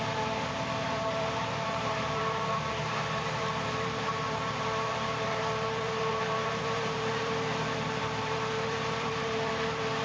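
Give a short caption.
John Deere 5830 self-propelled forage harvester running steadily while chopping maize: a continuous engine drone with several constant whining tones over it.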